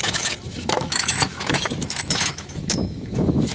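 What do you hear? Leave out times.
Loose steel tools (files, rods and steel balls) clinking and rattling against each other in a cardboard box as a hand sorts through them, in quick irregular clinks.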